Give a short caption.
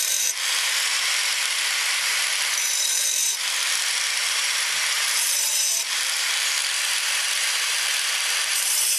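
Electric angle grinder running with a small abrasive disc, cutting serration notches into the curved edge of a plough-disc steel blade.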